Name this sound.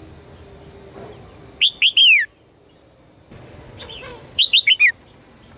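bulbul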